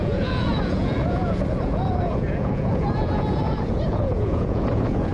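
Roller coaster train running along its track with a steady rumble, wind buffeting the microphone. Riders' voices call out over it at intervals.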